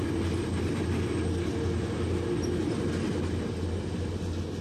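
VIA Rail passenger cars rolling past at speed, a steady, loud rumble of steel wheels on the rails that eases off near the end as the last car goes by.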